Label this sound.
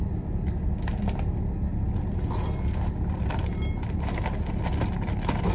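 ship machinery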